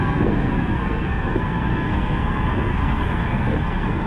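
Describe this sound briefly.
Class 221 Voyager diesel-electric train running slowly through the station throat: a steady diesel engine drone with rail rumble, slowly fading.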